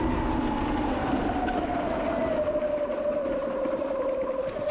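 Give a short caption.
Sur Ron X electric dirt bike's motor whining under way.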